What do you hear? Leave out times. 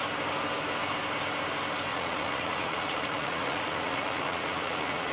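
CNC lathe turning a metal workpiece under coolant. A steady machining noise from the running spindle and the tool's cut, with a constant hum beneath it.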